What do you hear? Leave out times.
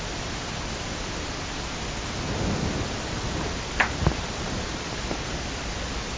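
Steady background hiss.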